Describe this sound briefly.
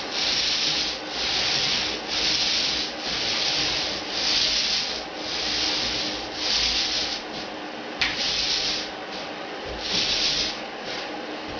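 Paint roller on an extension pole rolling paint across a ceiling.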